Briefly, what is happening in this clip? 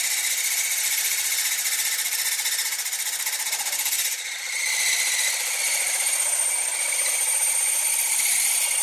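Milling machine spindle turning a boring head through a model traction engine's cylinder block casting, taking the final cut to bring the cylinder bore to size.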